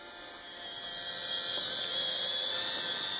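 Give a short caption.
iRobot Roomba 550 robot vacuum running on carpet: a steady whine from its brush and vacuum motors with a fan hiss, broken by occasional clunks and "hiccups" from the brush assembly. The clunking is the sign of hair and dirt packed into the brush gearbox.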